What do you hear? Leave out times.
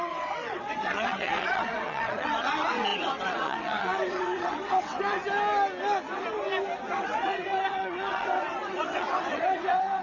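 A crowd of many people talking and calling out over one another, a dense, unbroken babble of voices.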